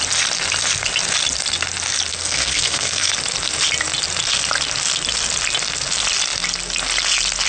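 Hot oil sizzling and crackling with many small pops in a cast iron skillet, as ginger, a hot pepper and whole onions fry in it to flavour the oil. The sizzle stops suddenly near the end.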